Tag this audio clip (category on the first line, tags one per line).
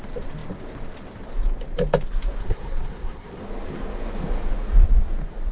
Soundscapes > Nature
storm
sea
weather
nature
rocks
field-recording
beach
water
rain